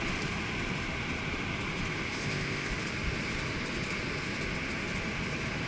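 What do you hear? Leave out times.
Steady wind rush on a horseback rider's camera microphone.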